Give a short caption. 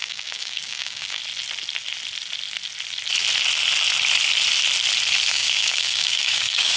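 Sausages sizzling in a skillet over a charcoal bucket barbecue, a steady fat-spitting hiss.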